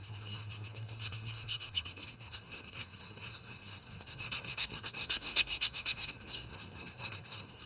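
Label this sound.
blending stump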